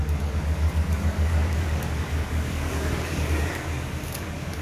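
Steady low engine-like hum, as from a motor vehicle running nearby, easing off about four seconds in, with a few faint clicks.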